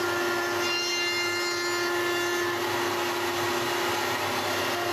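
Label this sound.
router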